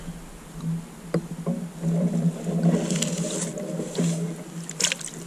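Shallow water splashing and sloshing as a hand works in it around a hooked brown trout held at the shore, with short splashes about three seconds and five seconds in and a few small clicks. A faint low steady hum runs underneath.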